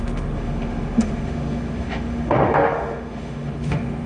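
Two quick clattering knocks of hard kitchen items against a counter about two and a half seconds in, with a short ring after them, over a steady low hum.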